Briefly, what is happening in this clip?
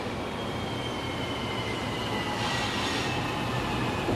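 Electric rail train running past, a steady rumble with a low hum and a thin high whine that slowly falls in pitch.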